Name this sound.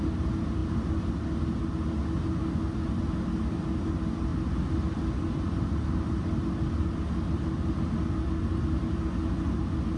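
train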